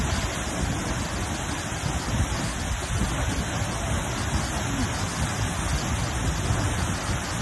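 Seljalandsfoss waterfall pouring down at close range: a steady, deep rushing of falling water and spray.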